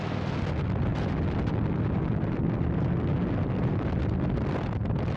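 Wind rushing over a helmet-mounted microphone on a moving motorcycle, steady and loud, with the engine running underneath.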